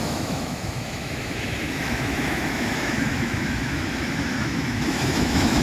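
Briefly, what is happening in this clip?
Ocean surf breaking on a sandy beach and washing up the shore, rising and easing in slow surges, with wind rumbling on the microphone.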